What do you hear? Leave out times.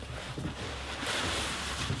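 Cardboard box flaps and white foam packing wrap rustling and crinkling as a long boxed car grille is unpacked.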